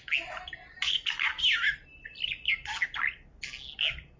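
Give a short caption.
Pet budgerigar talking: a fast run of short, high, chattering phrases imitating human words such as "okay" and "Bibi kiss".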